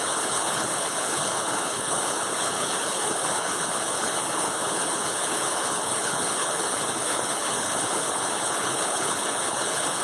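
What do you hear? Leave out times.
BPM-5 bi-propellant rocket engine firing on a test stand: the exhaust jet makes a loud, steady, unbroken rushing roar that holds even throughout.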